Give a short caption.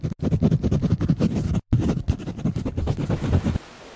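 Felt-tip marker scratching on paper in quick, irregular strokes.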